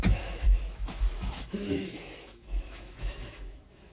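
Soft thumps and knocks of small balls being tossed, caught and dropped during juggling, with movement and footsteps; the two strongest thumps come in the first second, and there is a brief vocal sound about two seconds in.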